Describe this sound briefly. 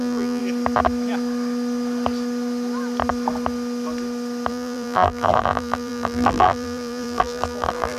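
Steady electric hum at one low pitch with overtones, slowly fading, from a drone caught in a tree after a crash. Scattered light clicks and ticks sound over it.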